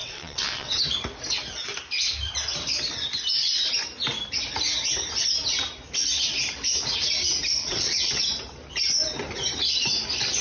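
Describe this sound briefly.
Dogs eating home-cooked food from stainless steel bowls: a fast, continuous run of wet chewing, smacking and lapping.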